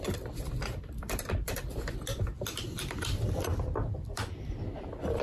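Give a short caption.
Light, irregular clicks and scrapes of a flat-blade screwdriver prying and levering at the plastic nose housing of a reciprocating saw.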